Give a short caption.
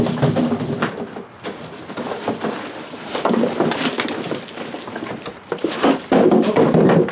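Trash being crammed into a nearly full trash can: irregular crunching and rustling of boxes and packaging.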